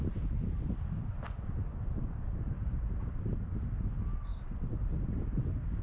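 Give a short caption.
Low, steady rumbling of wind buffeting the microphone.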